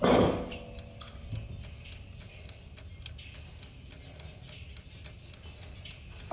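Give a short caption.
Small hand-handling taps and clicks of kitchen food preparation.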